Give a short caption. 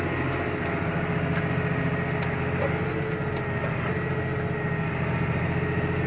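John Deere tractor engine running at a steady speed, heard from inside the cab as an even drone with no change in pitch.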